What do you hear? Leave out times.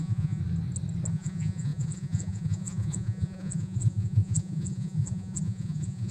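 Low, steady rumble of a distant Kubota DC-93 combine harvester's engine running across the rice field.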